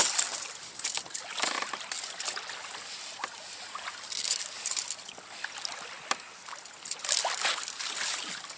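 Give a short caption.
Choppy sea water slapping and splashing against a plastic fishing kayak's hull in irregular strokes.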